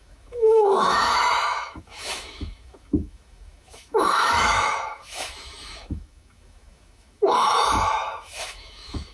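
A man breathing hard as he strains through resistance-band bar repetitions: a loud, heavy exhalation about every three seconds, the first starting with a short groan, with quicker, fainter breaths in between.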